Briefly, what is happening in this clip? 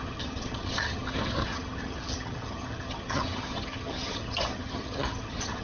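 A toddler eating finger food: faint chewing and mouth smacks, with scattered small clicks and taps as fingers pick at a plastic high-chair tray, over a steady low hum.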